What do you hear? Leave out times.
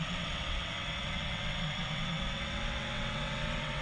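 Yamaha R1's crossplane inline-four at full throttle, its pitch climbing steadily through the gears, with four quick upshifts that each drop the pitch.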